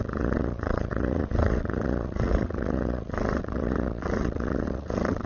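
Domestic cat purring steadily, the purr pulsing with its breathing about twice a second.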